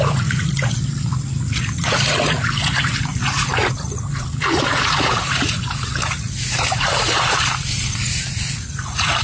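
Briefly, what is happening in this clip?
Water sloshing and splashing in irregular bursts, as when something is stirred or pulled through shallow water.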